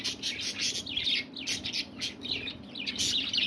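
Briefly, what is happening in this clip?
A flock of budgerigars chattering and chirping non-stop in quick, overlapping bursts of high-pitched twittering.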